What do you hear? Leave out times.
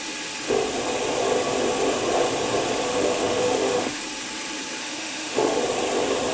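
Milling machine spindle running with a center drill cutting into a metal plate.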